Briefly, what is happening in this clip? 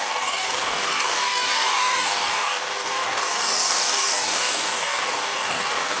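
Several small two-stroke moped engines buzzing at high revs, their pitch rising and falling with the throttle.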